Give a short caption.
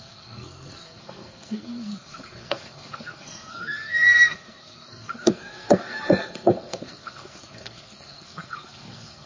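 Pigs squealing and grunting now and then.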